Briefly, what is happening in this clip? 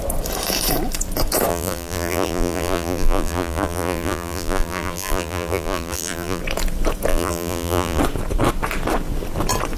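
Close-miked biting and chewing of raw prawns, the shells cracking and crunching in a steady run of sharp clicks.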